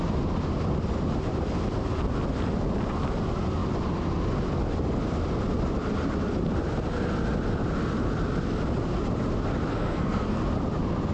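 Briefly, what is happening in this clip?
Steady wind rushing over the microphone on the outside of a MAN LE 280 B diesel 4x4 truck on the move, mixed with its engine and road noise.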